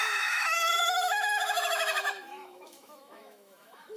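A rooster crowing once, one long crow of about two and a half seconds that is the loudest sound, with a steady low tone running underneath.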